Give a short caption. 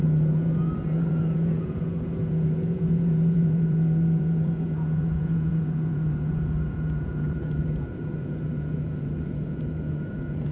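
Cabin noise of a Boeing 737-800 taxiing: its CFM56-7B jet engines at idle give a steady low hum with a thin steady whine above it and a constant rush of air.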